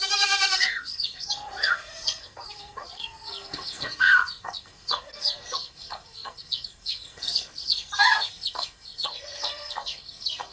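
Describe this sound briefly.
A brood of bantam chicks peeping continuously and high-pitched, with a hen clucking now and then.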